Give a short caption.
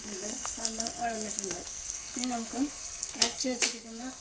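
Shallots, green chillies and curry leaves sizzling in hot oil in a pot, stirred with a steel spoon that scrapes against the pot, with a voice in the background.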